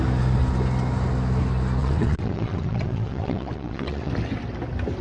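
Motorboat engine running with a steady low drone, then, after an abrupt change a little over two seconds in, water rushing and splashing past the moving boat with wind on the microphone.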